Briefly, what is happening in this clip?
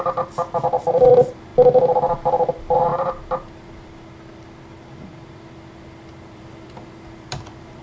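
A man's voice in three stretches of sound without clear words, with the quiet gaps between them broken by clicks of a computer keyboard and mouse. A faint steady hum runs underneath.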